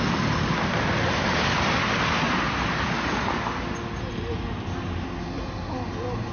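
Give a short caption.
Road traffic: a vehicle passes close by.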